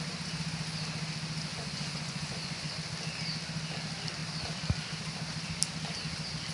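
Steady outdoor background noise: an even hiss with a steady low hum, and two faint clicks about four and a half and five and a half seconds in.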